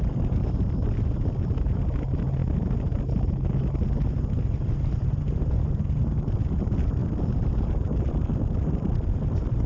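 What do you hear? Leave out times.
Steady wind rush buffeting the microphone of a camera on a motorcycle at road speed, with the engine and tyres running underneath.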